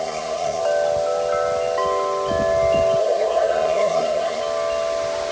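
Wind chime ringing in the wind, many long notes sounding and overlapping. A gust of wind rumbles on the microphone about two seconds in.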